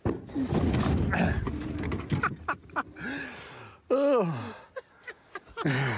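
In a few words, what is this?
person shouting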